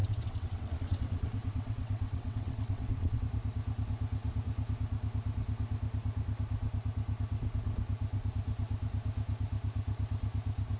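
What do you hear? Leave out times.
A vehicle engine running, with a steady fast low pulse at idle.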